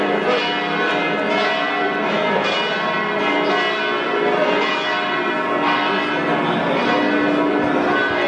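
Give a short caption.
Church bells pealing continuously, many overlapping ringing tones struck again and again.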